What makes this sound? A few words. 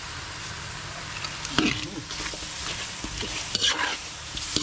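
wok stirring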